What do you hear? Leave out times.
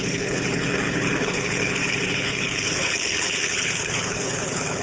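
A vehicle engine running steadily under way.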